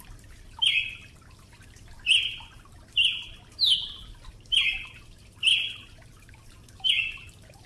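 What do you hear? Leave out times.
Brazilian tanager (Ramphocelus bresilius) calling.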